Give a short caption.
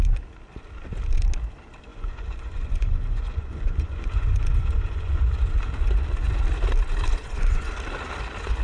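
Land yacht running fast over a sand beach: gusty wind buffeting the camera's microphone over the low rumble of the wheels, with scattered sharp knocks and rattles from the cart's frame and rigging.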